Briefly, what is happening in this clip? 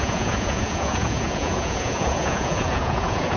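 Indian Railways passenger train running along the track, heard from the open doorway.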